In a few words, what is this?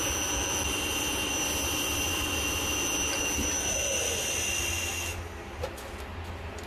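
wood lathe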